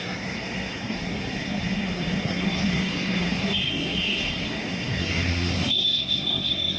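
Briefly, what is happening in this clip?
Vehicle engines running steadily amid passing road traffic.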